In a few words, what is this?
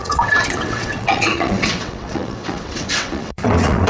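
kettle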